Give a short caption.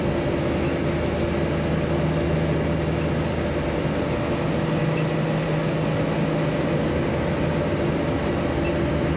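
TICA TCA301 modular air-cooled chiller running.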